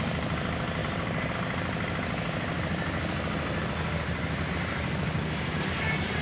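A steady motor drone with a hiss over it, which cuts out completely for a moment just after the start and then carries on evenly.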